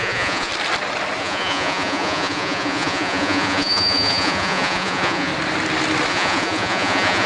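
Steady rumble of road traffic crossing a steel bridge, with a brief high squeal about three and a half seconds in.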